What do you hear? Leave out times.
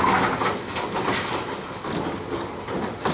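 Ten-pin bowling lanes.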